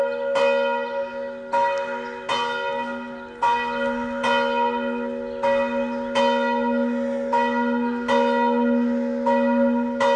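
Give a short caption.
Church bell ringing for noon.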